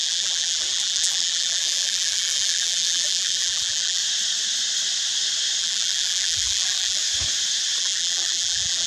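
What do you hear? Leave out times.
Steady high-pitched chorus of insects, unchanging throughout.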